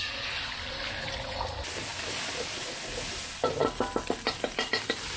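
Beaten egg sizzling in hot oil in a wok, a steady hiss. From a little past halfway, a wooden spatula scrapes and knocks against the wok in rapid repeated strokes as the egg is scrambled.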